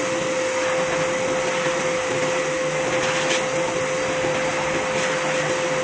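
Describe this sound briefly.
High-velocity pet grooming dryer running steadily, its air stream blowing through a cat's coat to lift out loose undercoat: a constant rush of air with a steady whine.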